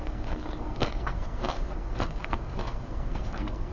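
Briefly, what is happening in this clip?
Close-up chewing and crunching of crispy Popeyes fried chicken, many small crisp bites and wet chewing noises.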